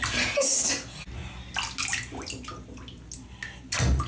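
Water splashing and sloshing in a filled bathtub, small splashes and drips, with a louder splash about four seconds in.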